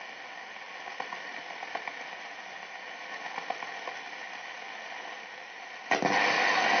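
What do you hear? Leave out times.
Static hiss with light crackles from a VEF Spidola 230-1 transistor radio's speaker as it is tuned between stations.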